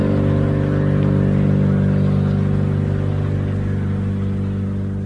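Solo piano holding a final chord that slowly fades, then is cut off sharply near the end as the piece finishes.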